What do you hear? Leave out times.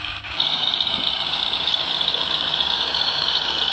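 Machinery running steadily with a rattle and a low hum.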